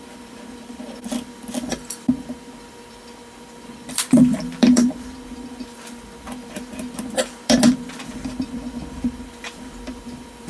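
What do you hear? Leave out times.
Hand work on a wooden blank at a workbench: scattered clicks and knocks as a bar clamp and the wood are handled.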